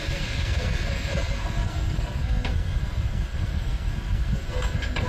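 3D printer running: a steady fan rush with faint motor tones under it. The hiss dies away about a second in, and there is a single click near the middle and a short cluster of clicks near the end.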